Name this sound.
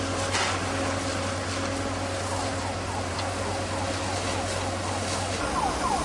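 siren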